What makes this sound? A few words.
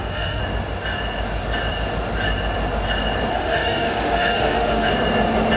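train horn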